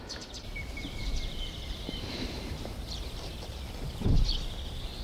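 Outdoor spring ambience: small birds chirping over a steady low wind rumble on the microphone, with one short low thump about four seconds in.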